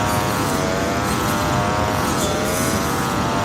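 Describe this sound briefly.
Two-stroke brush cutter engine running at high speed.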